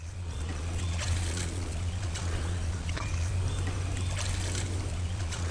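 Lake water trickling and lapping at the shore, with a steady low rumble underneath and faint small splashes.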